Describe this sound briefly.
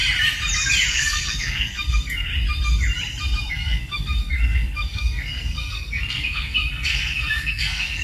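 Birds chirping and calling in a busy, overlapping chorus, over a steady low rumble.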